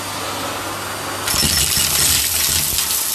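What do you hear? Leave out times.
Vacuum cleaner hose sucking up a pile of glitter, beads, sequins and grit from carpet, the debris rattling and crunching up the hose in a series of loud bursts between stretches of steadier suction.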